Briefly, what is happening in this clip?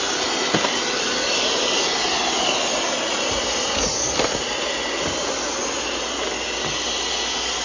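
Robot vacuum cleaner running on a wooden floor.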